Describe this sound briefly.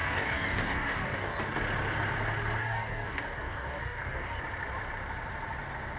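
A camera drone's propellers whir steadily, with vintage tractor engines idling below.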